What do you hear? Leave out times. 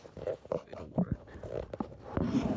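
Handling noise as a phone is pushed into place and covered with clothing: fabric rustling, broken by a few sharp knocks and bumps against the phone.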